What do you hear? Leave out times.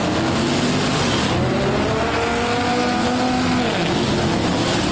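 Several demolition-derby pickup truck engines revving hard at once, their pitches rising and falling and overlapping.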